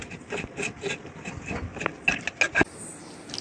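Knife cutting tomatoes: irregular light taps and ticks that stop about two and a half seconds in.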